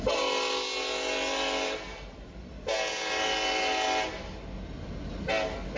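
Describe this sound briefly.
Diesel freight locomotive air horn sounding a series of about six blasts, mostly long with one or two shorter, as the freight train rolls over a grade crossing. Under the horn, the cars passing close by make a continuous low rumble.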